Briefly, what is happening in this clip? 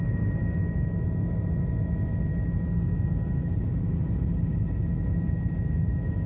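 Steady engine and airflow drone heard inside the cabin of a small aircraft in flight. It holds a low, even hum with a faint steady whine above it, unchanging throughout.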